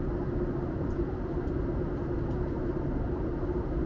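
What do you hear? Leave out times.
Steady cabin noise inside a Boeing 737 MAX 8 airliner in flight: an unbroken low drone of engines and airflow with a steady hum running through it.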